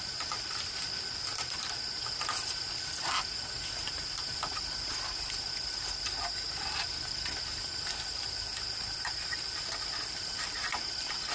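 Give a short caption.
Steady high-pitched drone of insects in the surrounding forest, with scattered light clicks and knocks from bamboo poles being handled and lashed with twine.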